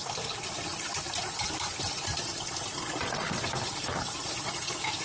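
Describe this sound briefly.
Tap water running steadily into a sink while dishes are washed.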